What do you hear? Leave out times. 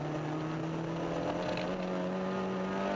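K20-swapped Honda Civic EG's 2.0-litre four-cylinder engine heard from inside the cabin at racing speed.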